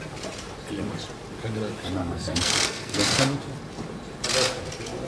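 Indistinct chatter of several people talking in a large hall, with short bursts of hissy, rattling noise over it about halfway through and near the end.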